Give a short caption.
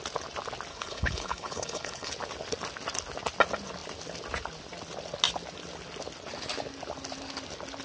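Coconut-milk fish curry boiling in a large metal wok, a steady bubbling with many short pops.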